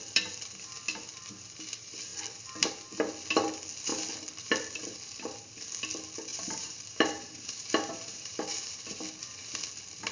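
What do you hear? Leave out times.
Sliced onions sizzling in hot oil in a metal pan.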